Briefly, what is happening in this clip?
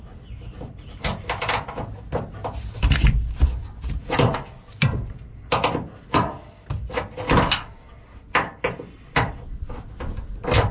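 Irregular clicks and knocks of a hand screwdriver working a screw against the truck's sheet metal to fasten a ground wire.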